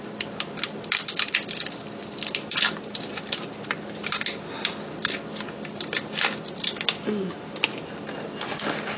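Foil wrapper of a chocolate praline crinkling and crackling as it is peeled open by hand, in many irregular sharp crackles.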